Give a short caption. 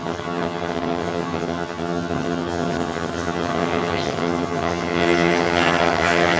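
Molten bell bronze pouring from the furnace down the casting channel into a bell mould: a steady rushing hiss over a steady hum.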